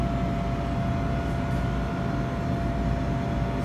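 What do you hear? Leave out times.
Steady background machine hum: a low rumble with a constant mid-pitched tone, and a few faint clicks.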